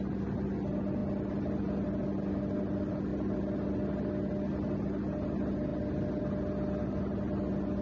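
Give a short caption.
Sumitomo SH250 excavator's diesel engine running steadily under load while the arm and bucket work, heard from inside the operator's cab.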